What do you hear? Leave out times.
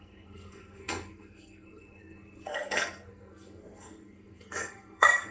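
Kitchen utensils clinking and knocking: about five separate clinks of a spoon against a pot and containers, some with a brief ring.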